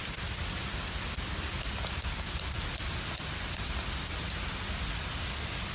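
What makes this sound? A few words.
cat eating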